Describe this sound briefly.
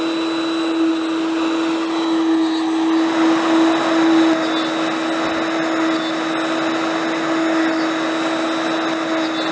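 Techno CNC router spindle running at a steady whine after spinning up, its bit plunging and cutting binding-comb slots in 1/8 inch plywood.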